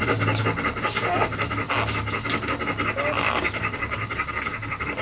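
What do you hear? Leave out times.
Belgian Malinois mother dog, freshly whelped, panting faintly and steadily while her newborn puppies nurse, with a few tiny short squeaks among them.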